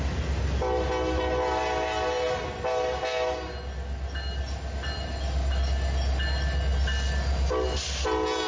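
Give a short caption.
Freight train of autorack cars rolling past with a steady low rumble of wheels on rail. A locomotive air horn sounds a chord of several tones.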